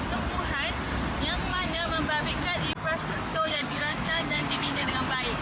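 A woman talking continuously over a steady low rumble of road traffic.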